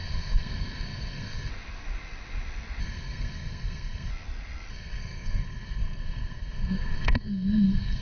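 Wind buffeting the mounted action camera's microphone on a moving pedal bike, a steady low rumble with road hiss. About seven seconds in comes one sharp knock, the loudest sound.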